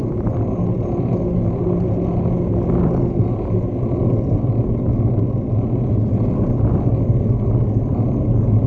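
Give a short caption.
Steady, loud wind rumble buffeting the microphone of a handlebar-mounted GoPro while riding a bicycle.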